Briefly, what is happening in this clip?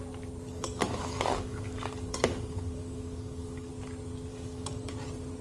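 Water at a rolling boil in a large aluminium pot where a whole octopus is being blanched.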